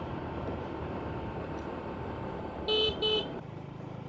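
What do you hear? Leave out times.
Steady road-traffic and vehicle engine noise.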